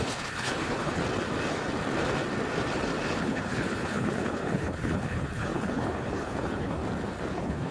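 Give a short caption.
Steady rush of wind on the microphone together with the whir of a zip line trolley's pulleys rolling fast along the steel cable.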